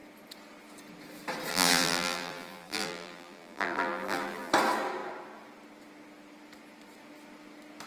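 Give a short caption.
Stainless steel folding table's frame and legs clanking as they are swung open and set in place.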